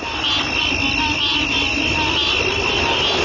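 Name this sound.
insects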